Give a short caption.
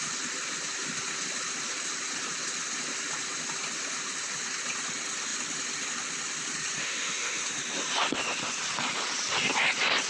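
Steady hiss of rain during a thunderstorm.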